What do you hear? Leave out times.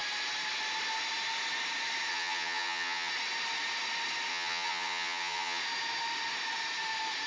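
Rolls-Royce RB211-524GT turbofan on a Boeing 747-438 running at raised power during a ground engine run, with a steady jet whine over a rushing roar.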